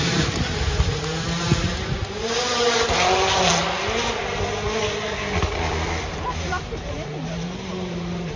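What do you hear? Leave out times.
A rally car's engine at high revs, pitch rising and dropping with gear changes.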